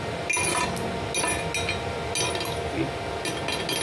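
A steel rod tapping and scraping on a freshly welded steel plate: a string of irregular, sharp metallic clinks as slag is knocked off the stick-weld bead.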